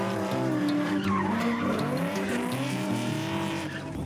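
1968 Chevrolet Camaro drifting, tyres squealing and skidding while the engine runs hard.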